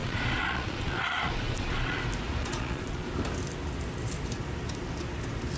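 A Biore charcoal pore strip being slowly peeled off the nose, its adhesive letting go of the skin in faint scattered crackling ticks that grow more frequent toward the end. There are two short breaths near the start.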